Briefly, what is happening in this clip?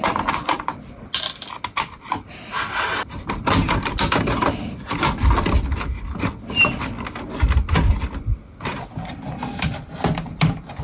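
Irregular clicks, taps and knocks of hands and a tool working on an Aiwa AD-3150 cassette deck's front panel and record-level control during disassembly.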